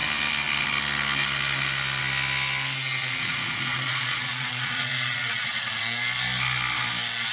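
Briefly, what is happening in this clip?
Angle grinder with a diamond blade cutting fiber-cement (Hardie) board.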